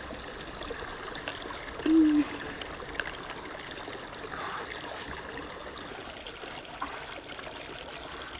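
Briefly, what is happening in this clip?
Small stream running and trickling over rocks, a steady even rush.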